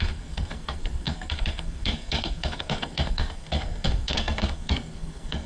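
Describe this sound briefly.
Typing on a computer keyboard: irregular keystrokes come in quick bursts with short pauses between them as words are entered.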